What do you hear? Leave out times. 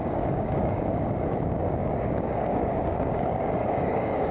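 Wind buffeting the built-in microphone of a cheap helmet-mounted action camera on a moving 2012 KTM 990 SMT.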